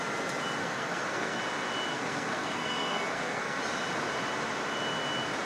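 Potato-handling conveyor machinery running steadily, a dense rumbling noise of belts and tumbling seed potatoes. A high warning beep switches on and off about once a second throughout.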